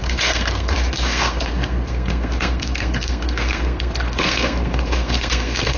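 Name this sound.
booster pack wrapper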